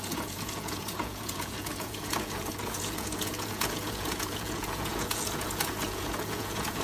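Electric wet grinder running steadily with a constant motor hum, its grinding stone turning in the steel drum as soaked rice is ground into idli batter. Scattered light clicks come through.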